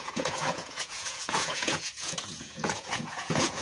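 Cardboard shipping box handled by hand: flaps pulled open and contents pushed about, giving irregular scrapes, rustles and small knocks.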